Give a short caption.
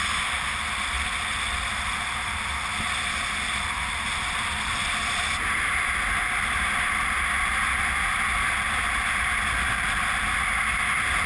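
Rushing airflow over the camera microphone of a speedflyer in fast flight under a speed wing: a steady windy hiss with an uneven low buffeting rumble.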